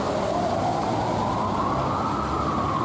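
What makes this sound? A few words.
siren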